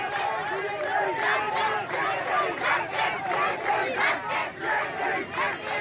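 A crowd of protesters shouting together, many loud voices overlapping with no pause.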